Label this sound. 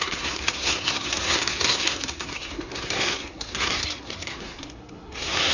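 plastic bag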